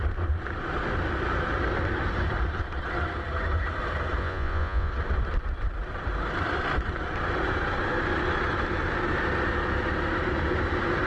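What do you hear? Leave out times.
Four-stroke Sodi racing kart engine running hard under racing throttle, pitch rising and falling through the corners, heard from a camera on the kart, with a heavy low rumble and a few brief dips.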